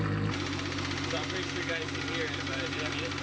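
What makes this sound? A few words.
car engine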